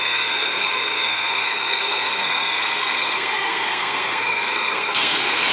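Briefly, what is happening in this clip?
Brazing torch flame hissing steadily with a faint wavering whistle as it heats aluminium plate and alloy braze rod.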